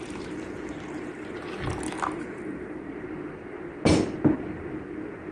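Water poured from a glass jar into a paper coffee filter in a funnel, trickling and splashing for about two and a half seconds. About three and a half seconds in comes a sharp knock, then a quieter one half a second later.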